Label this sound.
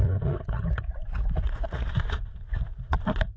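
water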